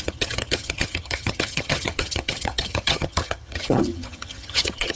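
A deck of oracle cards being shuffled by hand: a quick run of cards flicking against each other, with a soft thump about four seconds in.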